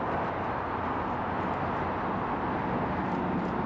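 Twin jet engines of a Boeing 787 Dreamliner at takeoff thrust as the airliner lifts off: a loud, steady rushing noise.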